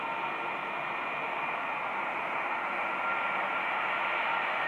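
Airbus A320-232's IAE V2500 turbofan engines running at low taxi power: a steady jet hiss with a thin high whine, slowly growing louder.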